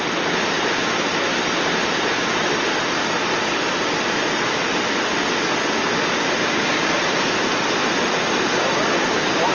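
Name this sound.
background noise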